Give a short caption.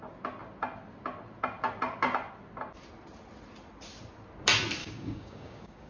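Irregular clicks, knocks and clinks of kitchen items being handled: jars and cans picked out of a pull-out wire pantry rack.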